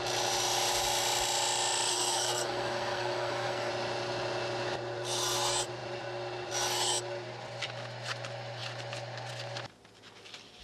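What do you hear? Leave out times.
Low-speed bench grinder running with a steady hum while a knife edge is held to its paper wheel, the blade hissing against the wheel in several strokes.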